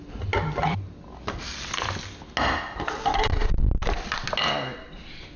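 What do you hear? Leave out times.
Kitchen food preparation.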